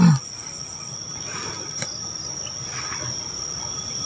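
Crickets trilling steadily in one high, unbroken tone, with a short vocal exclamation right at the start.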